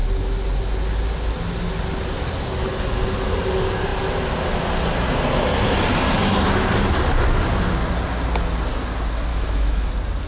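A motor vehicle passing along a city street: engine hum and tyre noise swell to a peak about six seconds in, then die away.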